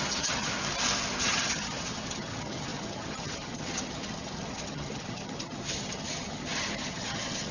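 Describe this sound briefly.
Thin cucumber thalipeeth batter sizzling on a hot iron tawa while it is spread with a spoon.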